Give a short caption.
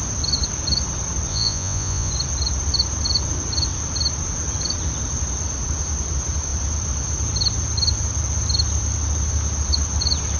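Insects drone steadily at a high pitch outdoors, with short, regularly repeated chirps over the top.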